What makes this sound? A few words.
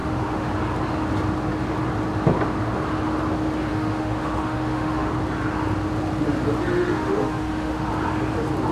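background voices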